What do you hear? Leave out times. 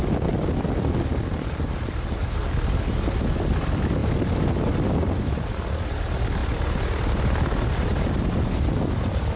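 Maule MX-7's piston engine and propeller running steadily while the plane taxis, heard from inside the cabin.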